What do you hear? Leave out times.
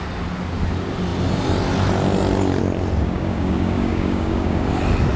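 City road traffic: motor vehicles running past in a continuous rumble.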